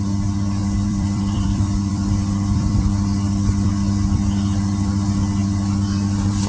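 Steady, loud electrical mains hum: an unchanging low buzz with no other sound standing out.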